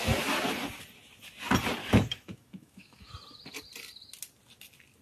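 A bouldering climber's loud, breathy exhale, then short grunts of effort about two seconds in as he pulls through moves on the overhang.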